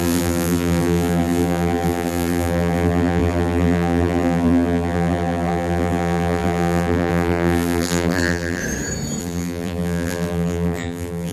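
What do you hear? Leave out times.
Duewag B80D light-rail car running on the track with a steady low rumble and a faint held whine.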